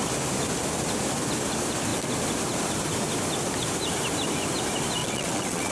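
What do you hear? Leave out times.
A steady rushing background noise throughout.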